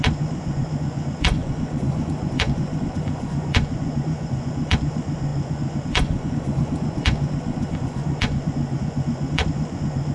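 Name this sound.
ticking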